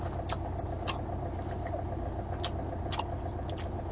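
Car engine idling steadily, heard from inside the cabin, with a few short light clicks over it.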